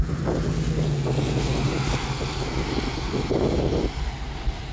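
Wind buffeting the microphone with a low rumble and a couple of thumps right at the start, while a vehicle drives past on the rain-wet road, its tyre hiss swelling and fading over the middle seconds.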